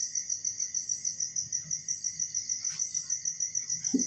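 A cricket chirping steadily in the background: a fast, even run of high pulses, about eight a second.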